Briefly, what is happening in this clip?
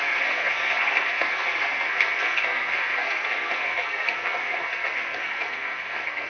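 Audience applauding.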